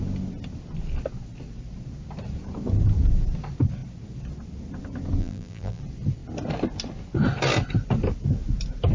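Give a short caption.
Car interior while driving slowly on a rough dirt road.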